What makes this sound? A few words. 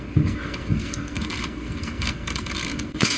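air rifle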